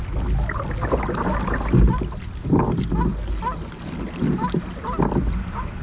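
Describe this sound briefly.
Geese honking over and over in short calls, with a kayak paddle splashing in the water between them.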